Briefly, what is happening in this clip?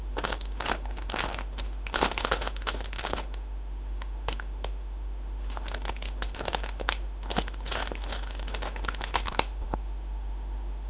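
Clear plastic packaging bag crinkling and crackling in the hands as it is handled and opened to take out a squishy toy.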